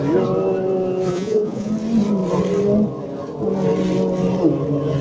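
Men's voices singing a wordless prayer tune in slow, long-held notes, the pitch dipping and sliding back up between notes.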